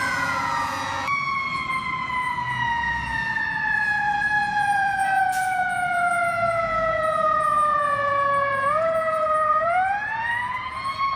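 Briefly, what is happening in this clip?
Fire truck sirens: one holds a steady high pitch while another repeatedly falls and climbs back up.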